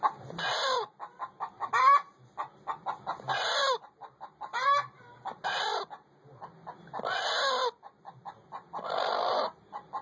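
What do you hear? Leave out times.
Hen clucking and calling over and over while laying an egg.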